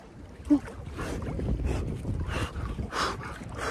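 Icy sea water sloshing and splashing around a swimmer's body as he moves through it, with wind on the microphone and a short gasp from the cold about a second in.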